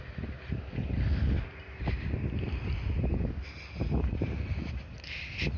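Wind buffeting a phone's microphone in uneven low rumbling gusts.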